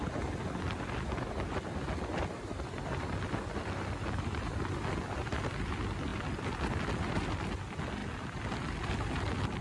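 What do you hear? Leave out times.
Heavy wind noise on the microphone over the steady drone of a Bajaj Pulsar 220's single-cylinder engine, cruising at highway speed.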